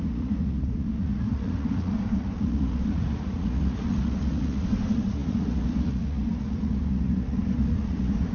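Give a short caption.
Road traffic on a wet road: car tyres hissing on wet tarmac as vehicles pass close by, over a constant low hum, with the level dipping briefly a few times.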